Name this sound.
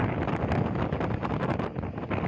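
wind noise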